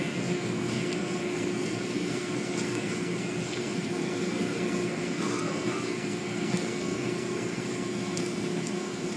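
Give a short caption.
Automatic car wash running: rotating cloth brushes working over a car under water spray, with a steady motor hum and spray hiss.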